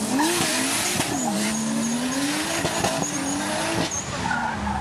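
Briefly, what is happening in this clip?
Drift car sliding in circles on paving, its engine revving up and falling back again and again while the tyres squeal and screech in long slides, with sharp short cracks scattered through.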